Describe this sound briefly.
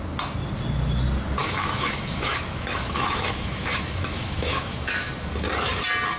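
Chopped onions, spices and ginger garlic paste frying in ghee in a metal pot, sizzling while a steel spoon stirs through them.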